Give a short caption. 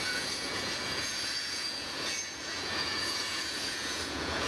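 Freight train passing at close range.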